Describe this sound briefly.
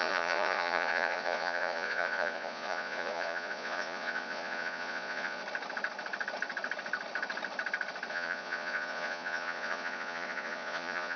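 Small engine of a motorised monorail trolley running under way, a fast, steady mechanical clatter.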